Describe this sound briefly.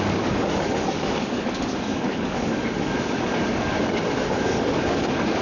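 Freight train of enclosed auto rack cars rolling past close by: a steady rumble of steel wheels on rail, scattered with clicks and knocks from the wheels and couplers.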